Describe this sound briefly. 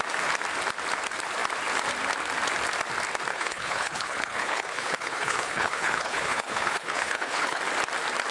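A large audience applauding in a standing ovation: dense, steady clapping that keeps going without a break.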